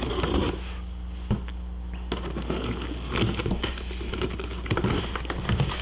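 Packing tape on a cardboard box being slit with a razor blade and the flaps pulled open: scattered scraping, crackling and tapping, over a steady low hum.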